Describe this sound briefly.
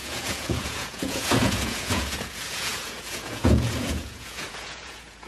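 Plastic refrigerator crisper drawers and produce being handled: drawers sliding and knocking shut, items set down with dull thunks.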